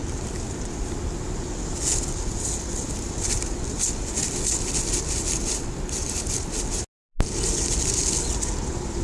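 A bluebird shifting and settling in its nest box, its body and wings scraping the dry grass nest in a series of short, scratchy rustles over steady low background noise. The sound drops out briefly about seven seconds in and comes back with a sharp click.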